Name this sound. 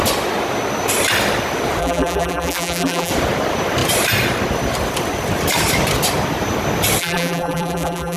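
packing machine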